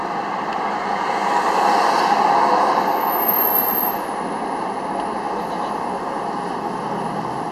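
Car driving slowly in city traffic: steady road and engine noise that swells for a couple of seconds about two seconds in, then settles.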